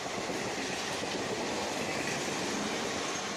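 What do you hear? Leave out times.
A train approaches and runs through the station.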